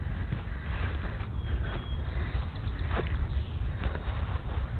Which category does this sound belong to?
Soundscapes > Nature